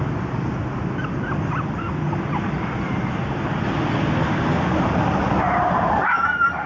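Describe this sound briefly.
Young toy poodle puppies yipping: runs of short, high-pitched barks in three bouts.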